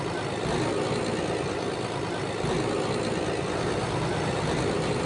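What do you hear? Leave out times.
Komatsu crawler bulldozer's diesel engine running steadily while working, with a few sharp clanks along the way.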